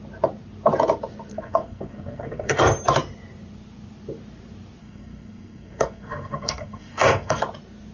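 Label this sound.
center punch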